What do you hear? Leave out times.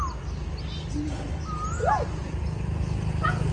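Birds calling.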